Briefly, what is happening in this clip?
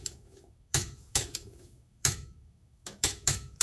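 A click-type torque wrench set to 95 ft-lb being worked on a wheel lock lug nut: a run of sharp, irregular ratchet clicks and knocks.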